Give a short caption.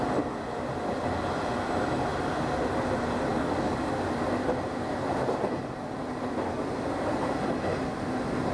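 Nishitetsu 5000 series resistance-controlled electric train running at speed, heard inside the passenger car: a steady motor and gear hum with a few held tones over the noise of the wheels on the rails, with some clickety-clack from the track.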